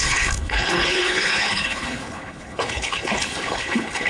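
Hooked crappie splashing at the water's surface as it is reeled in, with a sharp splash a little before three seconds in and a few smaller splashes after it.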